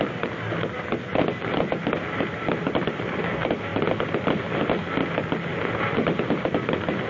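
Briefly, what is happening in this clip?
Aerial fireworks display with many shells bursting at once: a rapid, unbroken barrage of bangs and crackling.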